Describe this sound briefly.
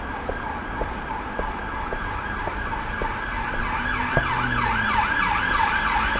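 Emergency vehicle siren sweeping rapidly up and down in a fast yelp, growing steadily louder as it approaches.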